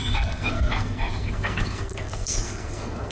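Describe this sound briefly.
Small dogs moving about and breathing close by.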